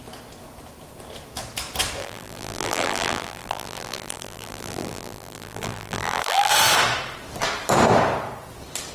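Cordless drill running in two short bursts, the first with a rising whine, as it drives a bolt fastening the intake screen sections together. Handling knocks and rustles of the parts come before.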